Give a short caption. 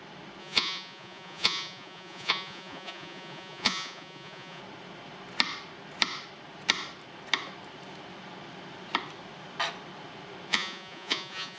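Fillet knife chopping on a plastic cutting board.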